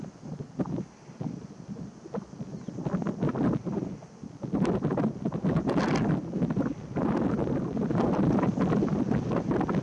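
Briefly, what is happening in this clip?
Wind buffeting the camera's microphone.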